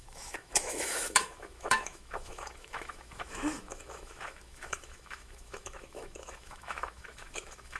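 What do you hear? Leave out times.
Close-miked eating of spicy bibim noodles with wide Chinese glass noodles: strands slurped into the mouth and chewed.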